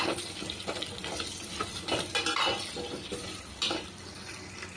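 Potato pieces frying in hot oil in a metal pot with a steady sizzle, while a slotted metal spoon stirs them, scraping and clinking against the pot several times.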